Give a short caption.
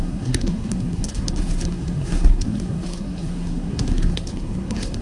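Typing on a computer keyboard: irregular, scattered key clicks over a low steady hum.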